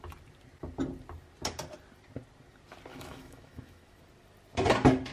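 Scattered light clicks and knocks of a silicone spatula and vegetable pieces against a nonstick frying pan of simmering soup, with a louder brief sound about four and a half seconds in.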